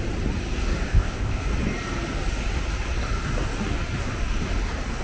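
A train running, a steady low rumble with a constant rushing noise over it.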